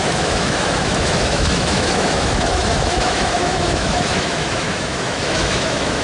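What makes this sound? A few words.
wind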